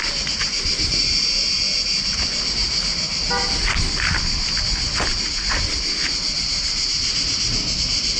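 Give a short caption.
A steady chorus of cicadas buzzing, a high, continuous shrill. Scattered footsteps crunch on stone steps.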